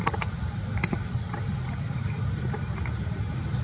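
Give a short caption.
A steady low rumble throughout.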